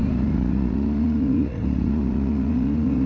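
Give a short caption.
2020 Harley-Davidson Softail Standard's Milwaukee-Eight 107 V-twin under hard acceleration, the engine note climbing in each gear.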